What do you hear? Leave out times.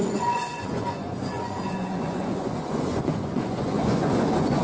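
Original 1904 electric tramcar running along the track: a steady rumble and rattle, with the wheels squealing on the rails in short, thin, high-pitched whines that come and go.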